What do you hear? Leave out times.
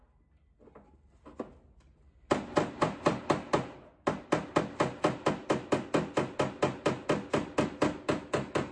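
Hammer tapping the sheet-metal rear fender lip of a Mazda RX-7 (FC), beating the rolled lip back toward its original shape. A few light, scattered taps come first.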